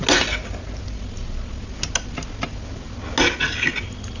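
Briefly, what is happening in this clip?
Steel spoon scooping thick curry from a metal bowl: soft scraping with several sharp clinks of spoon on bowl.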